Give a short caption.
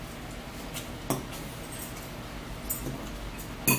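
Metal forks clinking and scraping in salad bowls during eating.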